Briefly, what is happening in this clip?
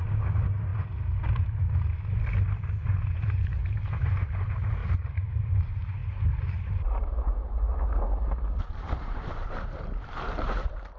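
Wind buffeting a surfboard-mounted action camera's microphone, with water rushing and splashing past the board as it rides a wave.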